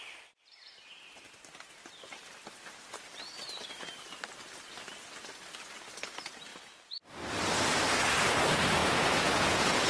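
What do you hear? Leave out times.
Birds singing, a run of short whistled phrases over soft outdoor background noise.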